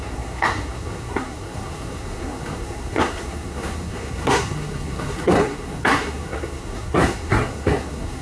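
Irregular sharp clicks and knocks, about ten of them and several close together near the end, as the frame and fittings of a TRAK folding kayak are handled and fitted during assembly.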